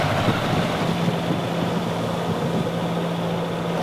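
Sailboat underway in choppy water: steady rush of wind and water, with a steady low hum coming in about a second in.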